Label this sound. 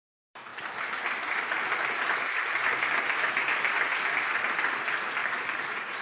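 applause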